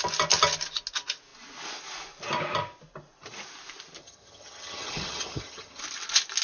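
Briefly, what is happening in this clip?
Cookware and food packaging being handled at a camp stove: a pan and utensils clinking and knocking.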